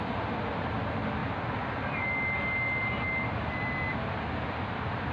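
Steady rush of highway traffic passing below. A thin, high, steady tone sounds for about two seconds just past the middle, with a short break.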